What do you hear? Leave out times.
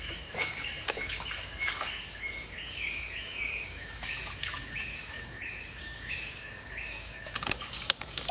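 Tropical forest ambience.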